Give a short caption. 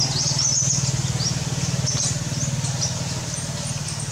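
A steady low mechanical hum, like a motor running, with small birds chirping in short high calls on and off above it.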